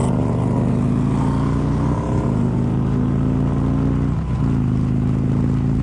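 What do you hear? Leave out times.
Harley-Davidson V-twin engine pulling under acceleration, heard from the bike itself.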